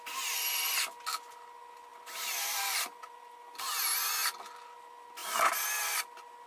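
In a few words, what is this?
cordless drill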